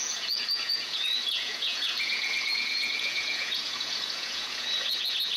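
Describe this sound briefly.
Songbirds singing over the steady rush of a stream cascading over rocks.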